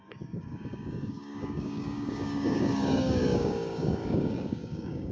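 Seagull Bearcat RC model warbird's Saito 60R3 three-cylinder radial engine and propeller flying past. It grows louder to a peak about three and a half seconds in, its pitch dropping as it passes, then begins to fade.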